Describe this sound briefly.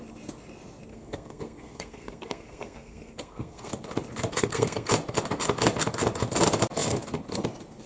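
TIG welding arc buzzing steadily while silicon bronze filler is brazed onto worn lathe chuck jaws.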